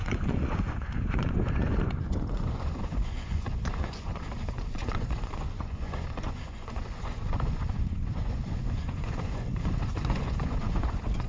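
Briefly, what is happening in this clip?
Wind buffeting the microphone as a mountain bike descends a rough trail at race speed, with the tyres rumbling over dirt and frequent knocks and rattles from the bike over roots and rocks.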